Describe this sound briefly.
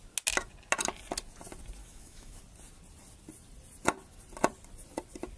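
Screwdriver working at the hinge screws of a wooden door: irregular metallic clicks, scrapes and knocks as the screws are turned and the tool slips.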